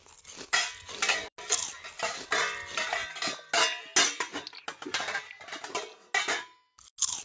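Crunching and chewing of food being eaten greedily, in rapid uneven bites, with a brief pause near the end.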